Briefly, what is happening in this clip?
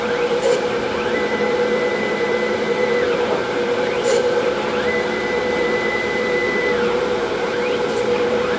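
Surface grinder running with a steady motor hum while its wheel grinds a steel washer held on a magnetic chuck.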